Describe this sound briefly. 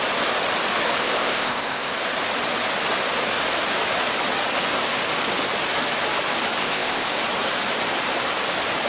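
Waterfall rushing.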